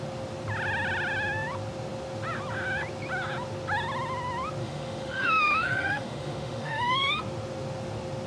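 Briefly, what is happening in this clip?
Newborn English bulldog puppies squeaking and whimpering in their sleep.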